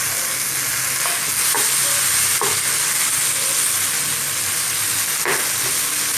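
Shrimp sizzling in hot olive oil in a frying pan, the sizzle growing stronger about one and a half seconds in. A wooden spoon stirs them, knocking against the pan three times.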